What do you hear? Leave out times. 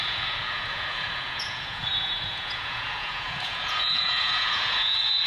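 Indoor volleyball rally in a large, echoing hall: short high squeaks of shoes on the court floor and the ball being played, over a steady din of crowd chatter.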